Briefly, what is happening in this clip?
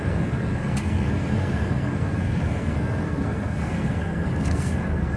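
Car interior noise while driving: a steady low rumble of engine and tyres on the road, with a faint steady high whine above it.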